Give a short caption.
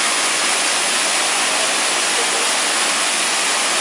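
Steady rushing of a waterfall's white water pouring down a sloping rock slab, heard close up.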